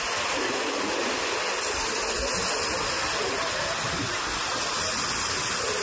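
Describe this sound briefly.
Steady rush of sea surf washing up the beach, with no distinct breaks or impacts.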